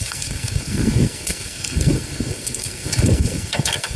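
Metal soup ladle clicking and scraping against a metal wok as broth is scooped from a pot of sour soup with vegetables. Several sharp clicks stand out over low, uneven rumbling.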